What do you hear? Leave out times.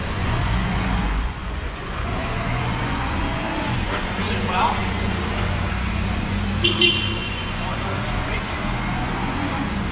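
Gasoline four-cylinder engine of a Toyota 7FGU25 forklift running as the truck drives around, its engine speed rising and falling.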